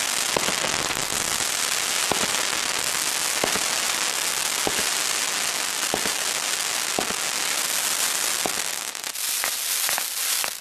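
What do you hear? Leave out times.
Röder Ultra Edition "Time Rain" comet-shower battery firing.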